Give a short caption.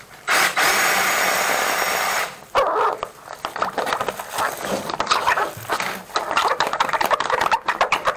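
Flexible-shaft drain-cleaning machine spinning its shaft in a clogged urinal drain line.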